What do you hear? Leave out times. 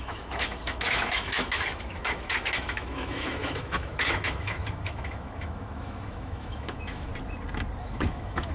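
A run of clattering knocks and clicks.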